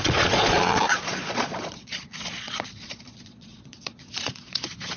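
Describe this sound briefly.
Rustling and crackling of packaging being handled.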